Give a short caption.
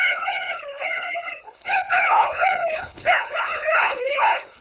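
A husky howling and yowling in long, wavering calls.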